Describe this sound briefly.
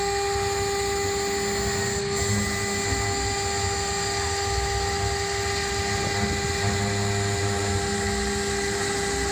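CNC router spindle milling 10 mm aluminium plate with an end mill: a steady whine of several fixed tones over the noise of the cut.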